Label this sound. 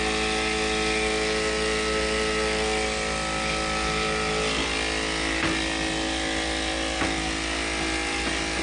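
hair clippers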